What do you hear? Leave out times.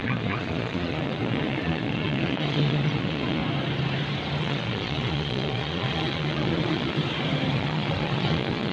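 Steady low rumble of city background noise.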